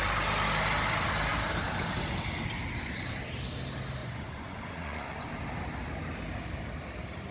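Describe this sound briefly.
Diesel trucks driving through a roundabout.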